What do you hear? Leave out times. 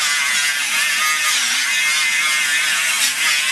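Small angle grinder with a 3-inch disc grinding down hard MIG plug welds on sheet steel, running without a break. Its high whine wavers in pitch over a steady grinding hiss as the disc is pressed into the welds.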